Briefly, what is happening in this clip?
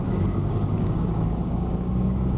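GAZ M20 Pobeda rear axle humming under steady road and engine noise while driving. It is a cyclic noise that follows road speed and is there even when coasting, which the owner likens to a steam locomotive.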